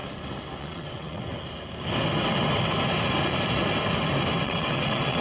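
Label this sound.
gas torch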